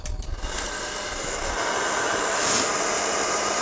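A steady rushing hiss that grows gradually louder, with a low rumble in the first second or two.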